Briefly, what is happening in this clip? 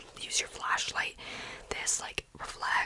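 A woman whispering close to the microphone.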